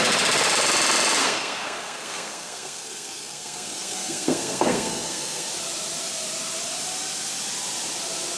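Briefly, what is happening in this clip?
Pneumatic rivet gun with a button snap riveting an aircraft fuselage frame.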